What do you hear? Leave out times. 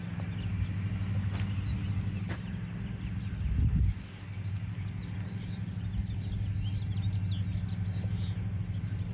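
Outdoor rural ambience: a steady low hum.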